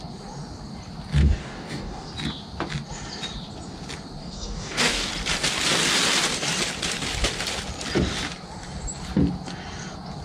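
A plastic bag crinkling for about three seconds from about five seconds in, as plucked duck feathers are wiped off the hands into it. Before and after, faint plucking rustles and a few soft knocks of the bird and knife being handled on a truck tailgate.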